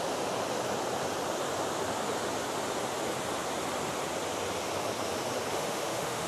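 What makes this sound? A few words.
river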